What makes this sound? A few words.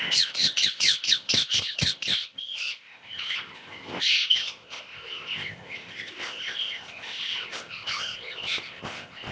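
parakeet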